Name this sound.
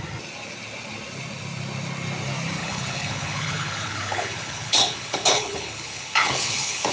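cooking pan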